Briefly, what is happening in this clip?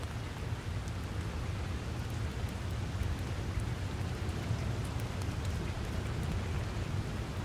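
Steady heavy rain falling on grass and foliage, with individual drops ticking sharply.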